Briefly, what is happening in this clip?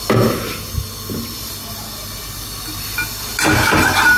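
Metal spoon clinking and scraping against a metal frying pan as egg is spread in hot oil.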